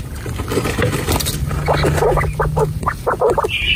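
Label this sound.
quail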